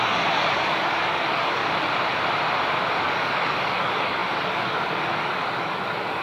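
Airliner's jet engines heard as a steady rushing noise that slowly fades as the aircraft moves away.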